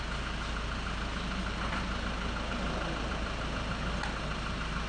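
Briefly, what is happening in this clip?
Steady engine running in the background.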